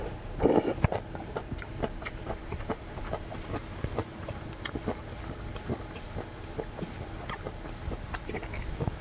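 Eating sounds: a loud slurp of noodles about half a second in, then chewing and small wet mouth sounds with scattered light clicks of wooden chopsticks against a steel bowl.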